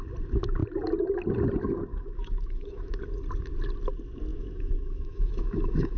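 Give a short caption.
Muffled underwater rushing and rumble heard through a submerged camera, with a few brief knocks along the way.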